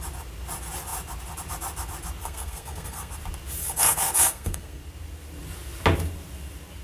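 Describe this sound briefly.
Fountain pen nib scratching across paper in short cursive strokes, the light feedback of a Parker 61 nib.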